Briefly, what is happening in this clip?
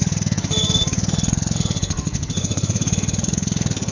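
Motorcycle engines running and idling close by in a traffic jam.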